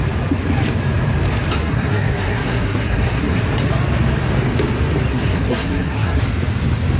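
Busy street-market background noise: a steady low rumble, the kind traffic and a crowd make, with a few faint clicks scattered through it.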